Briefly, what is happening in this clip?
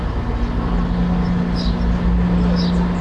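Steady low hum of a Vale passenger train standing at a station platform, its engine or on-board equipment running, with a few short high chirps scattered through.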